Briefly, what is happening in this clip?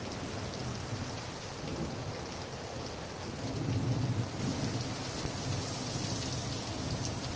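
Heavy rain in a thunderstorm: a steady hiss of rain pouring onto the street and parked cars.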